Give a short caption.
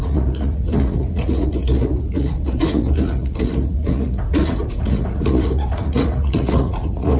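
Screwdriver turning the set screw of a chrome shower-valve lever handle: light metal scraping and clicking with each turn, over a steady low hum.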